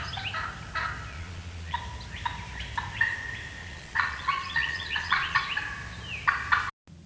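Wild turkeys calling: a busy series of short, quick notes with a few longer held ones, cutting off abruptly near the end.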